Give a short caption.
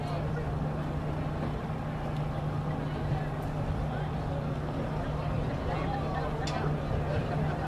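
Indistinct chatter of spectators' voices, with no clear words, over a steady low hum.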